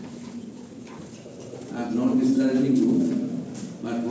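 A man's voice speaking through a microphone and PA in a hall, drawn out, with a pause of about a second and a half before he resumes.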